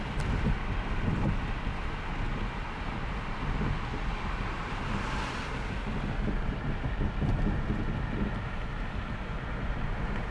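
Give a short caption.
Car driving at steady speed, heard from inside the cabin: a continuous low rumble of engine and tyres on the road.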